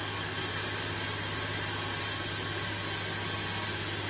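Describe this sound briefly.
Band sawmill running with its band blade sawing lengthwise through a log.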